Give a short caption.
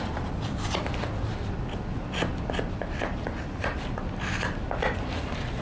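Carving knife slicing chips off the outside of a birch wood cup (kuksa).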